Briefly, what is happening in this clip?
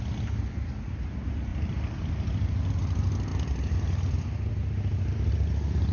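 Wind buffeting the microphone.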